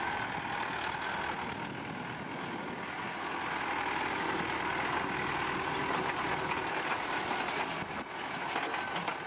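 Diesel engine of a TAFE tractor backhoe loader running steadily as the machine moves about, getting a little louder from about three and a half seconds in.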